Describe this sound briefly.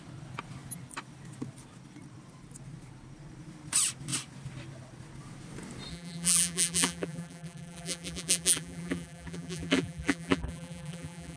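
Scattered sharp clicks and clinks of a metal coat hook and its screws being handled and set against a wooden board, in small clusters, over a steady low hum.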